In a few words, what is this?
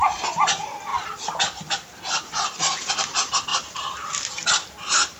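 duck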